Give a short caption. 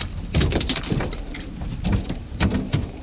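Wind rumbling on the microphone and water slapping against a small open boat, with repeated knocks and thuds on the hull as a conger eel is hauled over the side and aboard.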